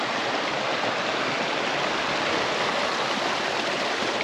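Muddy runoff water rushing steadily down an earth bank and ditch, a constant broad wash of sound.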